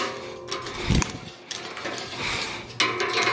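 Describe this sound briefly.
Black annealed tie wire being wrapped and twisted around rebar intersections with ironworker's pliers.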